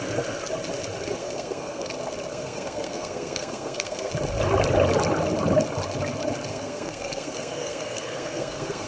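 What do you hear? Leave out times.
Underwater sound through a camera housing.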